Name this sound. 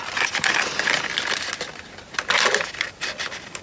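paper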